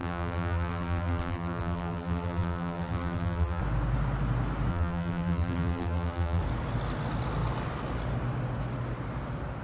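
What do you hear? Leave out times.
Street traffic: car engines running with a steady low hum under continuous road noise.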